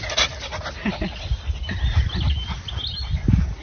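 A dog panting close by, with wind rumbling on the microphone.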